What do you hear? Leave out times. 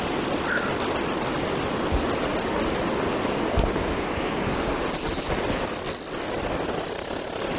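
A fly reel ratchets in rapid runs of clicks while a hooked king salmon fights on the line.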